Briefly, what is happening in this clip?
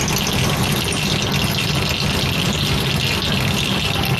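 Steady running water with fine splashing, over a low hum.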